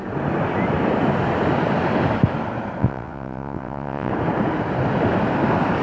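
Small waves washing onto a sandy beach with wind buffeting the microphone; the wash swells twice. Two short thumps come a little after the middle.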